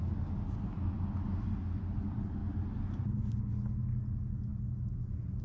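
An engine idling with a steady low rumble, its note shifting slightly about halfway through.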